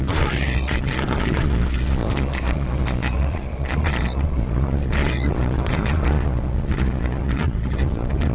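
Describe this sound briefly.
Wind buffeting the microphone of a camera on a moving bicycle: a steady low rumble with many short crackles and knocks all through.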